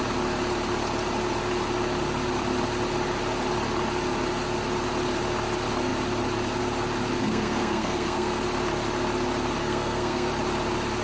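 Air-conditioning condensing unit running steadily, its compressor and condenser fan making a continuous low hum.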